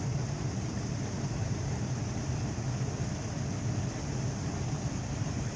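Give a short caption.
Water pouring over the timbers of an old wooden dam into a pool.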